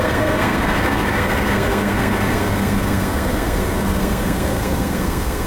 Marrakech: Stray dog at night/ Streunender Hund in der Nacht
Marrakesh, Morocco